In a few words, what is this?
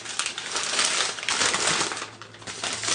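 newspaper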